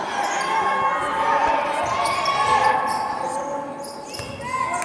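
A basketball being dribbled on a hardwood gym court during play, with players' voices calling in the background, echoing in a large hall.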